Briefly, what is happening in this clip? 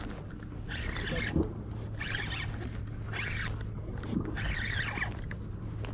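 A spinning reel being cranked.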